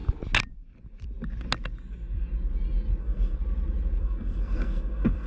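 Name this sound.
car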